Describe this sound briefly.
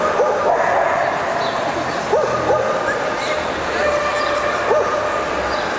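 Dogs giving short, high yips and barks, several times in quick pairs, over a steady background of crowd chatter in a busy show hall.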